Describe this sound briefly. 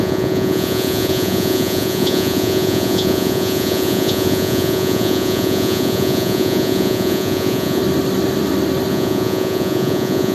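Freshly ground chilli spice paste sizzling in hot oil in a wok.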